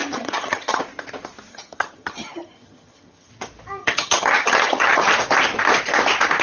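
A small group clapping, the applause dying away about a second in; a second round of clapping starts about four seconds in and fades out near the end.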